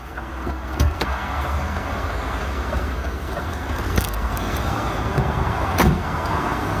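Steady low rumble of running vehicles, with several sharp knocks and clicks, the loudest about five and a half seconds in.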